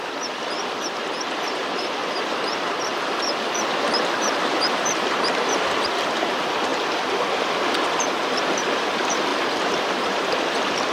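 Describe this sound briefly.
Mountain river rushing over stones in a steady, even rush.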